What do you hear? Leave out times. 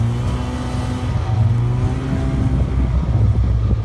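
Snowmobile engine running under way, a steady drone whose pitch rises and falls several times as the throttle opens and eases.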